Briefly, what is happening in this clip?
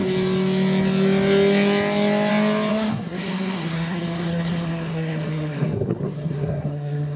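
Racing car engines running hard as cars pass on track, their pitch gliding slowly up and down.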